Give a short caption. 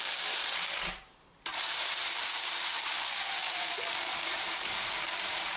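Power ratchet running in the oil pump mounting bolts on a BMW M52 engine block. First come a few short bursts of ratchet clicking.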